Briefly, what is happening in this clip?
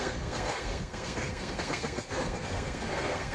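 12164 Chennai–LTT Superfast Express running through the station without stopping: a loud, steady rumble from the passing train, with rapid clicks as its wheels cross the rail joints.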